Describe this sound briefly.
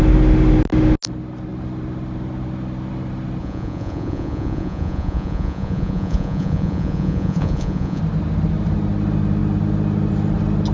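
Car engine running steadily under road and wind noise, heard from inside the cabin with a side window open.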